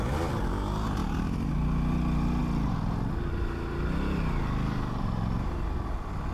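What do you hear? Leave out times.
Motorcycle engine running under way.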